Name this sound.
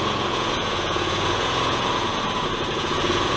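small engine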